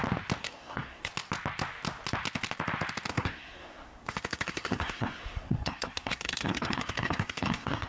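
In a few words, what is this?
paintball marker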